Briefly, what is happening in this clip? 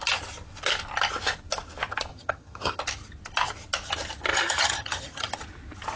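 Laser-cut plywood puzzle box being handled and turned over: irregular wooden clicks, knocks and rattles from its loose and sliding parts, with some light rubbing.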